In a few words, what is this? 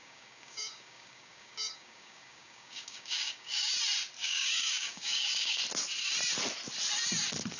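robot motor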